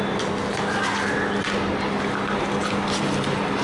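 Cardstock pages of a handmade accordion-fold mini album being handled and folded: faint rustles and a few light taps, the sharpest about one and a half seconds in. A steady low hum runs underneath.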